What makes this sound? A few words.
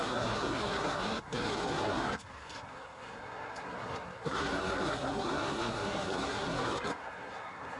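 blowtorch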